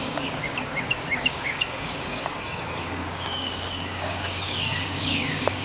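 Several birds chirping and calling in the background, mostly short high chirps with a few longer calls that slide down in pitch, over faint steady outdoor noise.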